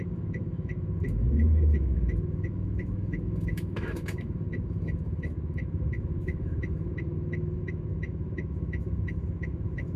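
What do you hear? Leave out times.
Car interior in slow stop-and-go traffic.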